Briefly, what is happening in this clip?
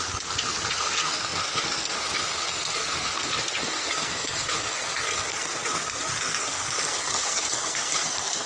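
Water gushing steadily from a tube-well outlet pipe into a concrete basin, with the old diesel engine that drives the pump running underneath.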